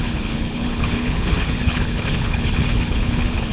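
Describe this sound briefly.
Wakeboard boat's engine running steadily at speed while towing a tube, its drone wavering slightly in pitch, under heavy wind buffeting on the microphone and the rush of the wake.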